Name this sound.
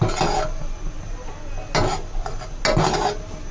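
ladle and pot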